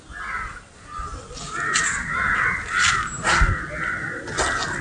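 Crows cawing over and over, the harsh calls coming in quick succession and overlapping from about one and a half seconds in, over low wind rumble with a few sharp knocks on the microphone.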